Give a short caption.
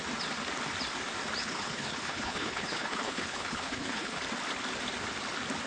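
A small river cascade pouring into a pool: steady rushing, splashing water.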